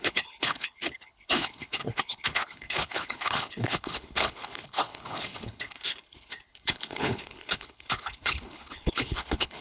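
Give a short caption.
Digging in stony ground.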